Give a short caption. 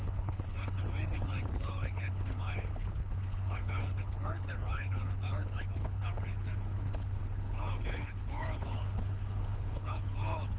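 Steady wind noise and engine and road rumble inside the open cabin of a Mitsubishi 3000GT VR-4 driven with no windshield, no glass and no doors.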